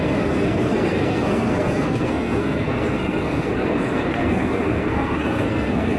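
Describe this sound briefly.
Steady background hubbub of a busy exhibition hall: many indistinct voices and general room noise.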